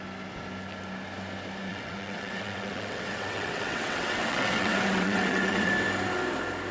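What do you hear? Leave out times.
Large diesel farm tractors drive past one after another, each engine growing loud as it approaches and fading as it goes by. There are four passes.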